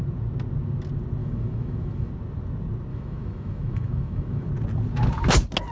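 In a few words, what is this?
car crash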